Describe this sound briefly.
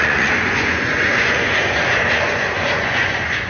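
Twin-engine jet airliner passing low on final approach to land.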